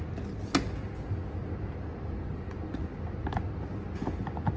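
Small clicks and taps from plastic food tubs and a spatula being handled over a steel pot, one sharp click just under a second in and a few lighter ones in the second half, over a steady low hum.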